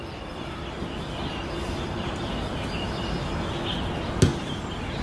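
Background noise of a ball game with faint distant voices, and a single sharp knock a little past four seconds in.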